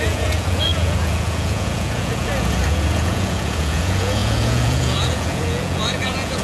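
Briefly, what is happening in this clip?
Floodwater rushing across a road in a steady loud wash.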